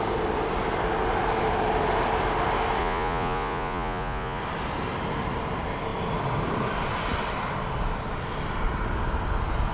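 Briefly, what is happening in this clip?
Airbus A320neo's CFM LEAP-1A turbofan engines running at taxi power as the airliner taxis past.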